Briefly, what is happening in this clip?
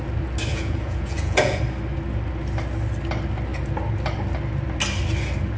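Scattered clinks of a utensil against a stainless steel pot as roasted chicken pieces are laid on top of half-cooked rice, over a steady low hum.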